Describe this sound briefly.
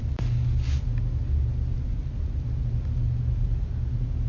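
Steady low hum of the recording's background noise.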